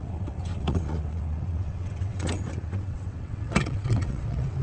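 A vehicle engine idling with a steady low hum. Over it come a few sharp clanks and rattles as a cooler and its hitch-mounted rack are handled, the loudest a little before the end.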